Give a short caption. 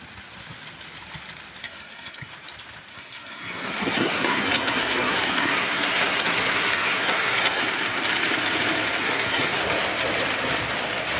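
OO gauge model trains running on the layout's track.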